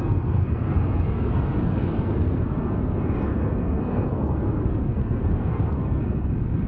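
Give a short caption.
Airbus A320-214 jet engines at high power on the takeoff roll.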